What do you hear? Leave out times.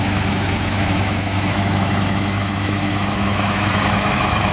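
AgustaWestland AW139 twin-turbine helicopter lifting off and climbing away, its rotor and a steady high turbine whine running loud throughout.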